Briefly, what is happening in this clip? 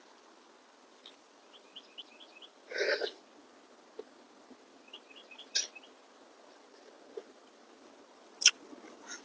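Close-up eating sounds: sharp lip smacks and wet mouth clicks as noodles wrapped in fresh herb leaves are eaten by hand.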